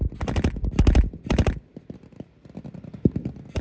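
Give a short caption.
Blank-firing gunfire in a WWII re-enactment battle: short bursts of rapid machine-gun fire mixed with scattered single rifle shots, coming in clusters throughout.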